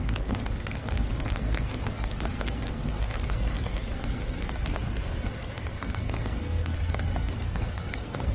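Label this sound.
rain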